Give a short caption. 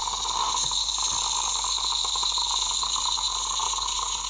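Bosch Tassimo Vivy pod coffee machine pumping hot water through a Tassimo milk disc: a steady hiss of water and steam running from the spout into the mug.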